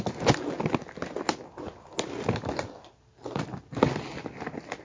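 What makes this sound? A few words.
chip chewing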